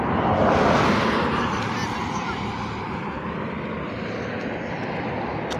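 Vehicle passing by on the highway: tyre and engine noise swells to its loudest about a second in, then fades slowly as it goes away.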